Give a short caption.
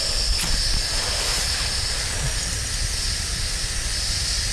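Gas hissing steadily from an MSR WindBurner canister stove's burner, with the valve open and the burner not yet lit.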